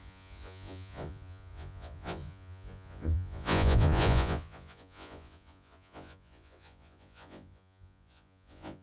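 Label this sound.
pigeon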